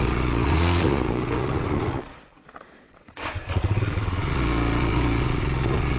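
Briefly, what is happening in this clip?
Royal Enfield Himalayan single-cylinder engine pulling the motorcycle slowly up a rocky track.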